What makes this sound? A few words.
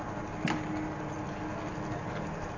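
room tone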